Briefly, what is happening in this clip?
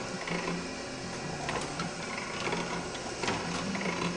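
Power-driven platen letterpress running, its flywheel turning and roller arms carrying the ink rollers up and down over the type in a steady, repeating mechanical clatter with sharp clicks. The press is only inking up, not yet printing.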